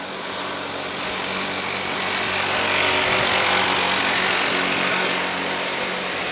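Passing road traffic: a motor vehicle's engine and tyre noise build from about half a second in, then ease slightly near the end.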